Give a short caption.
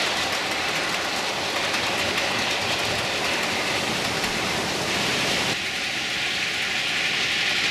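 Model railway trains running on the layout.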